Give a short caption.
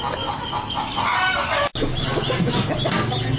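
Domestic chickens clucking in short bursts, with a couple of sharp knocks.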